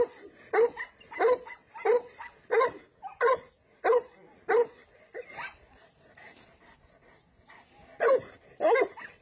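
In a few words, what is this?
dog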